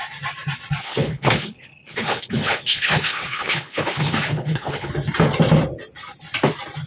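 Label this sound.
knife cutting foam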